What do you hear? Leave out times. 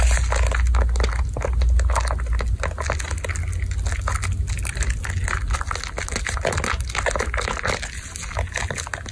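A bar of Pears soap worked by wet hands into thick lather.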